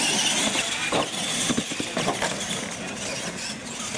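RC monster trucks racing on a dirt course: their motors and gears whine, rising and falling in pitch with the throttle, with a few knocks as they bounce over the course.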